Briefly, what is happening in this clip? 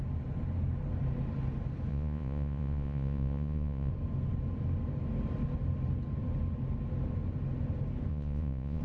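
MAZ-206.945 city bus on the move, heard from inside the passenger cabin: a steady low engine and drivetrain rumble with a faint steady whine above it.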